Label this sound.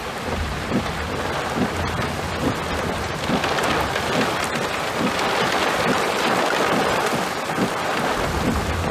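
rain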